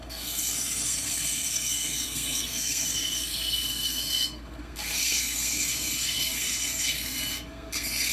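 A stone on a dop stick being ground against a cabochon machine's spinning wheel, taking the corners off the stone's dome. It makes a steady hissing grind over the motor's low hum. The grind breaks off briefly about halfway through and again near the end as the stone is lifted from the wheel.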